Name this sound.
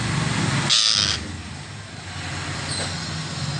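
parakeet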